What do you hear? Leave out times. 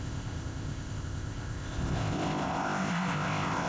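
Toyota RAV4's engine running low and steady.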